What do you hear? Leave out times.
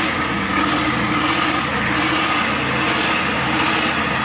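T-62 tank's V-12 diesel engine running loud and steady.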